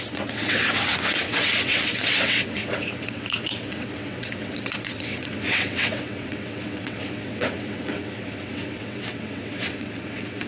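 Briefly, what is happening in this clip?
Sheet of paper being handled and rustled, with scattered sharp clicks and scratches.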